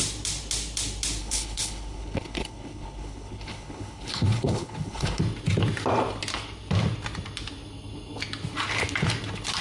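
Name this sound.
gas igniter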